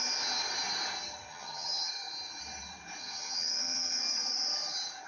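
Large-format CNC router's spindle whining at high pitch as it mills plywood sheets, the whine shifting up and down and the level swelling and dipping as the cutter moves through the wood, over a steady mechanical rush.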